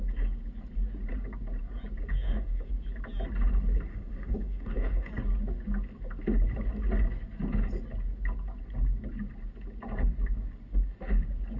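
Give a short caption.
Wind buffeting the microphone in uneven gusts, with water splashing and slapping against the hull of a small outboard boat on choppy water.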